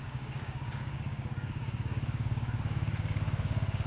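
Small motorcycle engine running close by, a steady low drone with rapid pulses that gets louder over the second half.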